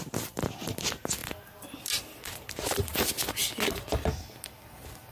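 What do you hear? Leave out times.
Handling noise.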